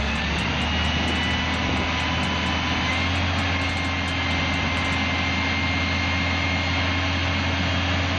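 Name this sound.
truck engine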